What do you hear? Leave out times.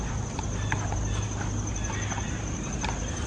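Insects trilling in a steady, high, finely pulsing tone, with footsteps on grass and scattered light clicks over a low steady hum.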